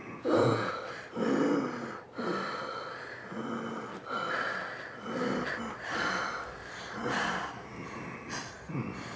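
A wounded man's laboured, gasping breathing, a heavy breath about every second, some of them voiced like a faint moan.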